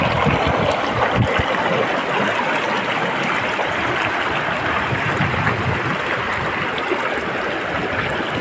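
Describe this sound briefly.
Shallow stream rushing and splashing over rocks, a steady, even rush of water.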